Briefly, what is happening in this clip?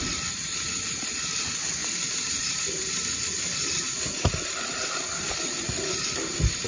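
Small electric LEGO motors and plastic gearing driving a toy car wash, giving a steady whirring hiss with a few sharp clicks.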